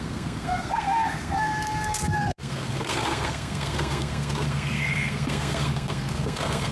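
A rooster crowing once, the call rising and ending in a long held note, cut off abruptly about two and a half seconds in.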